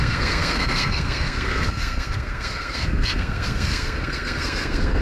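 Nitro Sky 125cc pit bike's single-cylinder four-stroke engine running steadily while riding over grass, under a continuous low rumble.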